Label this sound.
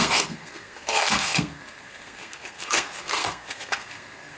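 knife cutting foam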